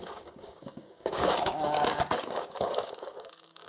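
Scraping and rustling handling noise, louder from about a second in, with a short lull near the end.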